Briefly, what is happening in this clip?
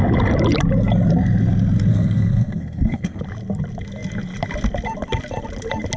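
Scuba diver breathing through a regulator underwater.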